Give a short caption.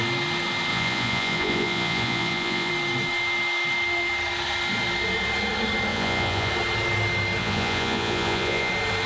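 CNC router engraving an aluminium composite panel with a carbide bit: the spindle runs with a steady high whine, and under it the axis motors hum, their pitch rising and falling as the head moves from letter to letter.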